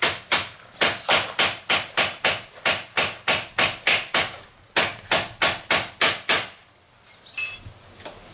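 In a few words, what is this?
hammer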